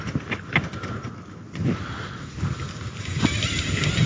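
Footsteps walking downhill on a dirt trail strewn with dry leaves, uneven steps with a few sharper clicks.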